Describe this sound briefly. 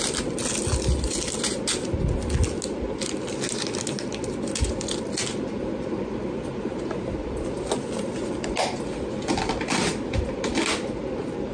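Small plastic bags and containers of jewelry findings being handled.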